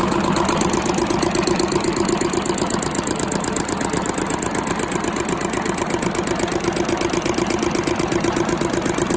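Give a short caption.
Güldner Lanova GL7 diesel engine of a 1942–43 prototype tractor running steadily, with its firing strokes coming in an even rhythm. It gets a little louder a few times along the way.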